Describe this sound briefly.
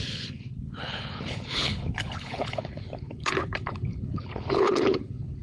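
Clam shells clicking together and dropping into a plastic bucket.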